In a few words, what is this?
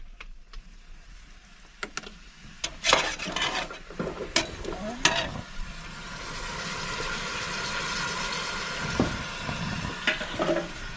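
frying food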